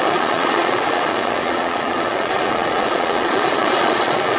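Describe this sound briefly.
Steady wash of ocean surf breaking on a beach, swelling and easing only gently.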